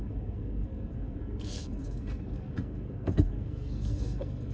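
Steady low rumble of a car's engine and road noise heard inside the cabin while driving, with a few brief hissing rustles and a sharp knock about three and a half seconds in.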